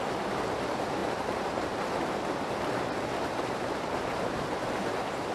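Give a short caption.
Steady rain, an even hiss with no breaks or changes in level.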